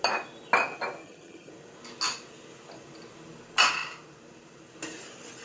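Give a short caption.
Metal ladle knocking and clinking against the side of an enamel soup pot while seasonings are stirred into the broth.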